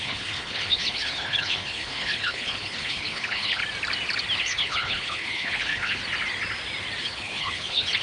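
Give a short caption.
Dawn chorus: many birds singing at once, a dense run of overlapping high chirps and quick trills with no single voice standing out.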